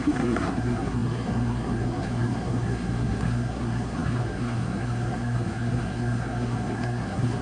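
A steady low hum that pulses a little under three times a second, like a running machine or appliance, with a few faint clicks.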